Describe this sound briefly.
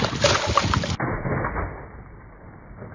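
A steel straight sword cutting through shrink-wrapped packs of plastic water bottles.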